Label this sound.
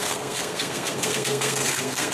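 rustling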